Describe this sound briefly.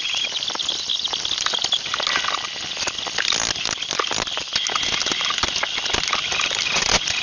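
Scattered clicks, taps and light rattling from hand tools and hardware being handled.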